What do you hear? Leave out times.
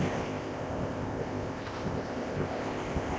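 Rushing wind and water aboard a sailing schooner, with wind buffeting the microphone. The noise swells and eases.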